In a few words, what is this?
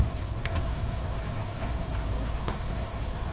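computer mouse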